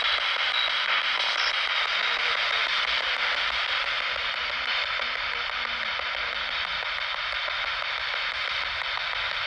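Spirit box (radio sweeping stations) hissing with steady static through a small speaker, flecked with faint rapid clicks, as it is listened to for a spirit's voice.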